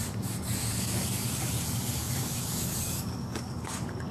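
Aerosol hairspray hissing steadily as it is sprayed into the combustion chamber of a homemade potato gun to charge it with fuel. The spray stops about two and a half seconds in, followed by a couple of light clicks.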